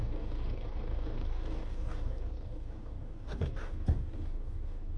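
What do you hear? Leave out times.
GM Daewoo Winstorm SUV's engine idling, a steady low rumble that swells and eases with wind on the microphone.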